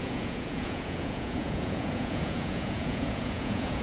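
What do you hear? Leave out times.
Canal lock chamber emptying: water let out through the lock's valves rushes and churns in white water below the gates as a steady, unbroken wash of noise.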